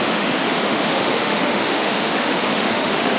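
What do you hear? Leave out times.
Steady rush of a waterfall cascading over rock.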